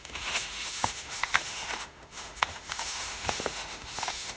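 Hands pressing and smoothing a paper piece onto a journal page to make it stick: soft paper rustling with scattered light taps and clicks.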